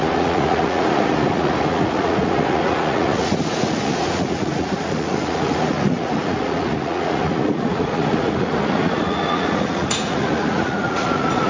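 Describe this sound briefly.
Northern Class 158 Sprinter diesel multiple units idling at a platform.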